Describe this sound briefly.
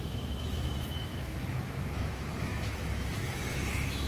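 Busy city street traffic.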